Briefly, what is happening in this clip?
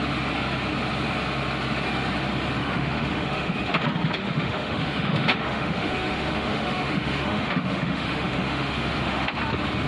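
Hyundai crawler excavator's diesel engine running steadily under load while it digs soil.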